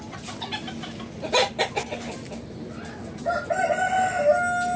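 Rooster crowing once: a long held call that starts about three and a half seconds in and falls slightly at its end. Before it come short, sharp clucks from chickens.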